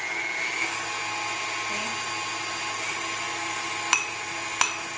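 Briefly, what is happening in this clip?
Electric tilt-head stand mixer whipping cream.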